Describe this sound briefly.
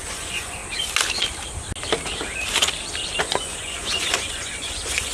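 Dry wooden sticks knocking and cracking as they are handled and gathered: a dozen or so sharp, scattered knocks.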